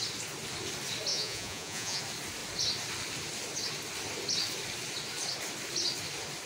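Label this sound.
bird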